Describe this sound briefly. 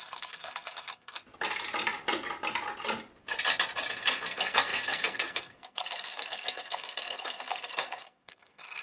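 Hand tools shaping a maple axe-handle blank: repeated scraping strokes of a hand plane across the wood, broken by short gaps.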